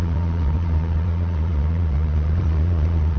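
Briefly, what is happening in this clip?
Mitsubishi Lancer Evolution VIII's turbocharged 4G63T four-cylinder engine and road noise, heard inside the cabin while driving.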